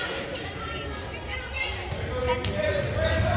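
Echoing voices of players and spectators in a gymnasium, with a futsal ball being kicked and bouncing on the hardwood court.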